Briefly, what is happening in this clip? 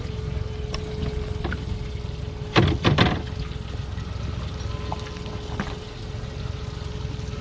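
Water pouring and trickling into a boat's livewell under a steady hum.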